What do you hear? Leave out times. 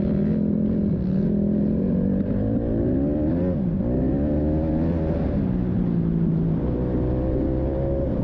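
Small dirt bike engine running under way, its pitch repeatedly rising and falling as the throttle is worked and gears change.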